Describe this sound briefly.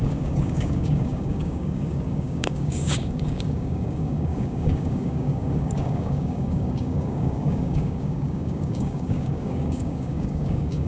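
Steady low rumble of a car's engine and road noise, heard from inside the cabin while driving.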